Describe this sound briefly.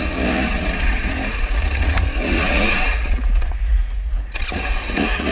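Husqvarna TX300 two-stroke dirt bike engine under riding load, revving up and down over and over as the throttle is worked.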